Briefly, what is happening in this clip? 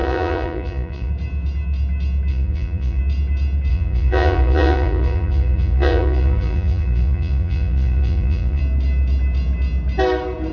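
BNSF diesel locomotive's multi-note air horn sounding for a grade crossing as the freight train approaches. It gives a string of long and short blasts over the train's loud low rumble.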